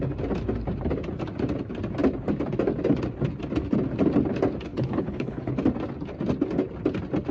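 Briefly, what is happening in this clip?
Rain pattering on the roof and glass of a parked Mercedes car, heard from inside the cabin as a dense, irregular stream of muffled drops.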